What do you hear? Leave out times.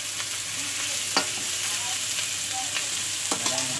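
Chopped onions sizzling in oil in a metal kadhai on low heat, stirred so that the spatula scrapes against the pan a few times.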